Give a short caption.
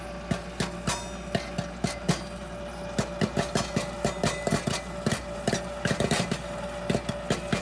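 Popcorn kernels popping in the heated kettle of a Nostalgia CCP510 popcorn maker, over the machine's steady hum.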